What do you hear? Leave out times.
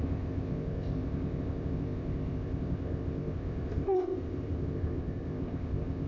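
Inside a moving Siemens Nexas electric train: the steady low rumble of the carriage running along the track, with a few sharp clicks and knocks scattered through it.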